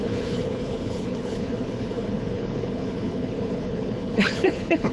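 Steady engine and road noise inside the cab of a Ford pickup truck on the move. A few brief clicks come near the end.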